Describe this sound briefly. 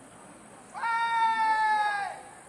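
A long, drawn-out shouted parade-ground word of command.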